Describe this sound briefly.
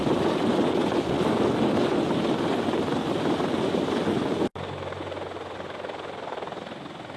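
CH-53 heavy-lift helicopter hovering close overhead with a slung load: loud, dense rotor and turbine noise.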